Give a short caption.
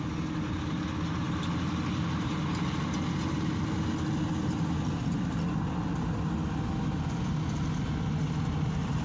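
Massey Ferguson 860 combine harvester running steadily as it harvests soybeans: its diesel engine and machinery make a loud, continuous drone.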